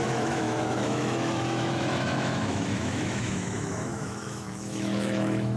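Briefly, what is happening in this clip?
A pack of IMCA SportMod dirt-track race cars' V8 engines running hard as they race around the track.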